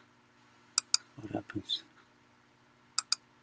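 A computer mouse button clicked in two quick pairs about two seconds apart.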